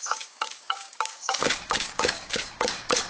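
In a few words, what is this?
chopping knife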